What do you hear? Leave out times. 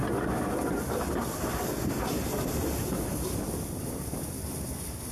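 A DR class 52 2-10-0 steam locomotive rolling slowly past close by. Its wheels clack over the rail joints and points, and steam hisses around the cylinders.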